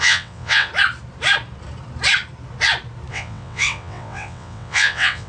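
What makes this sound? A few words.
cat and puppy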